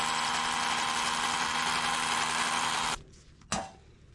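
Cordless drill boring into concrete, a steady loud whir and grind that cuts off about three seconds in. Then a hammer strikes a wooden form stake twice, two sharp knocks under a second apart.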